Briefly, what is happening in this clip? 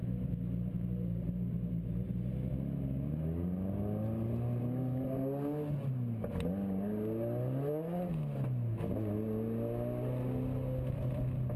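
GT2 race car's engine running at a steady low idle as the car rolls slowly.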